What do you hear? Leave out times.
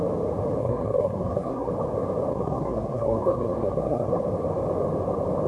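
Underwater swimming-pool ambience.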